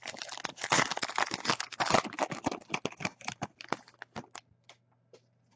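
Baseball card pack wrapper crinkling and cards being handled and shuffled: dense crackly rustling for about five seconds, then only a few scattered light ticks.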